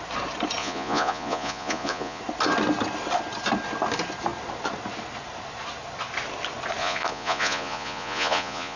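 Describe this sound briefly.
Scattered small clicks and knocks of hands and tools handling parts in a car's engine bay, with the engine off.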